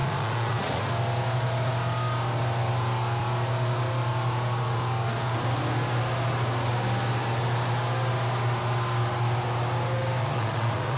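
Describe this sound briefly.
Harsh noise recording: a loud, unchanging wall of dense distorted static over a heavy steady low drone, with no rhythm or breaks.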